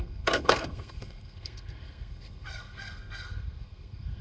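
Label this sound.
crow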